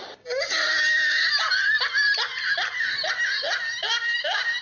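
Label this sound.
laughter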